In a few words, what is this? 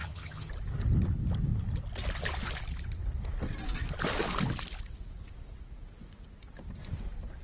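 fish splashing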